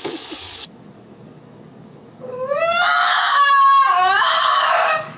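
Small Shih Tzu-type dog howling. Starting about two and a half seconds in, it gives long, high, wavering howls that glide up at the start and break off briefly between calls. Before that comes a faint hiss of running water from a kitchen sink.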